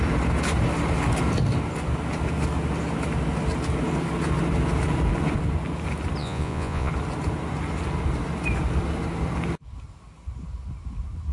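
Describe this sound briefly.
A steady low machine-like hum over constant outdoor background noise, with a few faint clicks.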